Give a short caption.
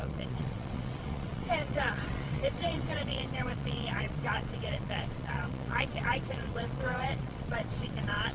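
John Deere 4440 tractor's six-cylinder turbo diesel running steadily, heard from inside the cab.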